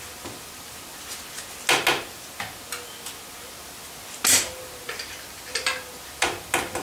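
Irregular metallic clicks and clinks of a wrench turning and seating the oil level plug in a gear case, with a louder knock about four seconds in and a quick run of clicks near the end.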